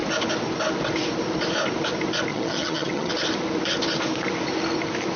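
Marker pen writing on paper: a series of short, faint scratchy strokes as a few words are written.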